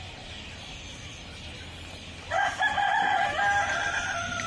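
A rooster crows once, starting about two and a half seconds in: a loud, drawn-out call that holds steady and then falls in pitch at the end.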